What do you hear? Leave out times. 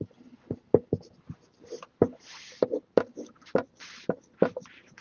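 Dry-erase marker writing on a whiteboard: a steady run of quick taps of the felt tip against the board mixed with short hissy strokes as letters are drawn.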